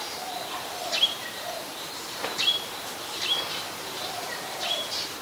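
Small birds calling: about five short, sharp calls a second or so apart, each a quick downward sweep ending on a brief high note, over softer, lower chirping.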